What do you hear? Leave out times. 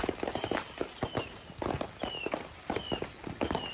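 Many fireworks and firecrackers going off at once: a dense, unbroken barrage of overlapping bangs and crackling pops.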